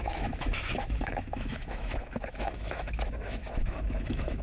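Inside a minibus driving on a rough dirt road: a steady low rumble from the engine and road, with the body rattling and knocking over bumps.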